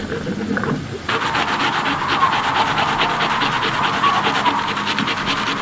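Food being grated by hand on a metal box grater into a metal bowl: quick, even rasping strokes, several a second, starting about a second in.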